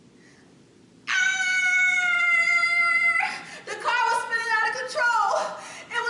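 A woman's wordless vocal sounds: after a second of quiet, one steady high note held for about two seconds and cut off, then wavering, sliding voice sounds.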